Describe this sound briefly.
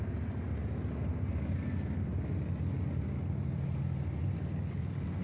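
A procession of cruiser motorcycles, with a few cars among them, riding past one after another, their engines running.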